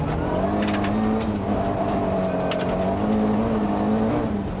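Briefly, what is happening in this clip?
Rally car engine at full stage pace, heard from inside the cabin, its note repeatedly climbing and dropping as the driver works through the gears and lifts for corners. Loose gravel crackles and rattles against the underbody and wheel arches throughout.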